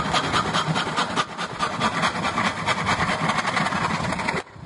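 Hand sanding or rubbing along the edge of an MDF board: a quick, even run of scratchy strokes that cuts off suddenly about four and a half seconds in.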